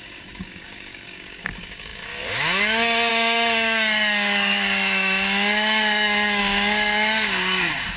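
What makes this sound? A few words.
chainsaw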